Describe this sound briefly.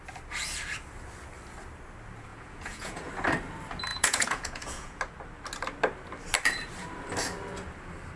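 Scattered clicks, taps and rubbing from stringing a badminton racket on a stringing machine: string pulled through the frame and machine clamps set.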